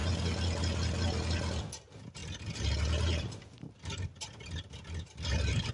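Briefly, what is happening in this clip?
1990 Dodge W250 truck's engine running hard with its tractor-tired rear wheels spinning in snow without chains.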